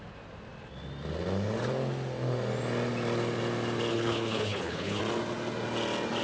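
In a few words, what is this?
truck engine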